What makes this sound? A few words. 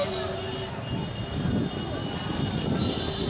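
car horn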